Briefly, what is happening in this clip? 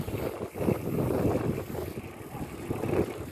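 Wind buffeting the microphone with an uneven low rumble from travelling at speed along a paved road.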